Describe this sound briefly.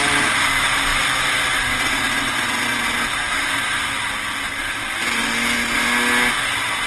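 Yamaha YZ125 two-stroke single-cylinder dirt bike engine heard up close while riding, its revs repeatedly climbing and dropping as the rider works the throttle and gears.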